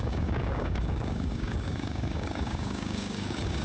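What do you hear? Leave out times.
Helicopter running on the ground with its rotor turning.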